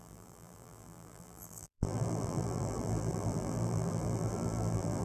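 Steady low hum and hiss of a running vehicle, starting abruptly at a cut about two seconds in; before the cut, a fainter steady hiss.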